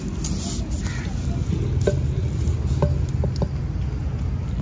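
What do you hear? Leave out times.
Wooden ladle scraping and scooping food out of a clay cooking pot, heard as a few light clicks and scrapes over a low steady rumble.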